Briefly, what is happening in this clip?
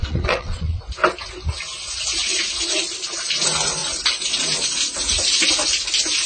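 Water from a garden hose running into and through a fish pump filter canister as it is rinsed out.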